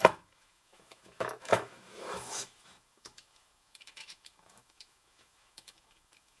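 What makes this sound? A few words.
angle grinder parts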